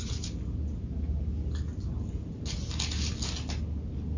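Lunch being handled and eaten: a few short rustles, about half a second in and again around two and a half to three and a half seconds in, over a steady low hum.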